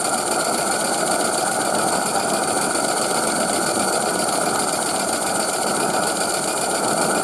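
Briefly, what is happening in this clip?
Gas-fired Maxitrak Allchin 3/4-inch live steam model traction engine running in neutral on its first static running-in: a steady fast mechanical clatter over the roar of its gas burner.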